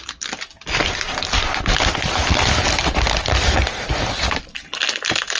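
Clear plastic packaging bag crinkling and rustling as it is handled, with small clicks among the crackle. The crinkling is busy from about a second in until past four seconds, then thins to a few scattered crackles.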